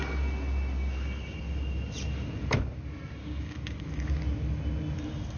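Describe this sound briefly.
Car running, heard from inside the cabin: a steady low engine and road rumble.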